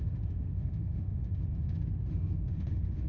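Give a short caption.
Mack truck driving on the highway.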